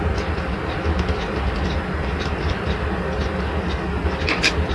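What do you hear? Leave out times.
Light clicks and taps of a plastic Mini 4WD body shell and decal sheet being handled, over a steady low background rumble.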